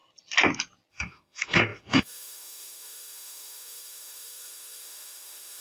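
A few sharp knocks and clicks from handling an angle grinder fitted with a sanding disc, the last and loudest about two seconds in. Then a faint, steady hum with a light hiss.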